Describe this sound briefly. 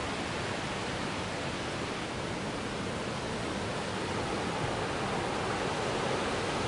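Water pouring over a wide, low river cascade in spate.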